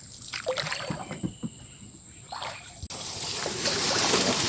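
Light splashes, sloshes and drips of water around a small wooden boat moving through swamp water. About three seconds in the sound breaks off briefly and gives way to a louder steady high hiss.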